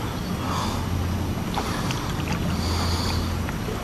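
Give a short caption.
Kayak paddle strokes in calm river water.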